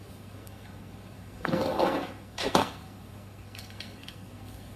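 Metal clinking and scraping of a hex key handled against bicycle rim-brake hardware: two short bouts, about two seconds in and again just under a second later. A low steady hum underneath.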